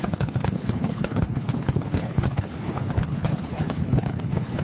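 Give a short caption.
Aerial firework shells bursting in a dense, continuous barrage: rapid overlapping bangs and reports with no pause.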